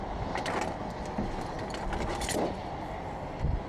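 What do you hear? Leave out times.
A low, gusting rumble of wind on the microphone.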